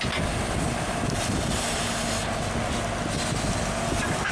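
Diesel engine of a Sumitomo 265 crawler excavator running with a steady drone, with irregular low rumbles and knocks as the machine works and moves. Wind buffets the microphone.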